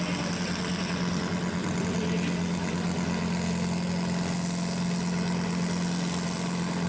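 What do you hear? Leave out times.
John Deere diesel tractor pulling a weight sled.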